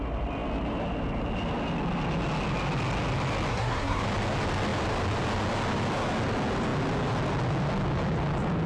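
Jet engine noise from a low formation flypast of a Tu-160 strategic bomber and an Il-78 tanker with escorting fighters. It builds to a loud, steady rush in the first second, and a high whine falls in pitch between about one and three seconds in.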